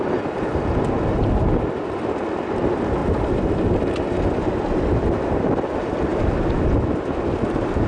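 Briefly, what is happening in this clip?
Strong wind blowing across the microphone: a steady rushing noise with irregular low rumbling gusts.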